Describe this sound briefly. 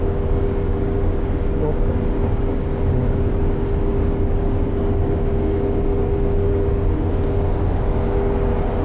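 A steady mechanical hum: a few constant pitches held unchanged over a low rumble, with no starts, stops or changes in speed.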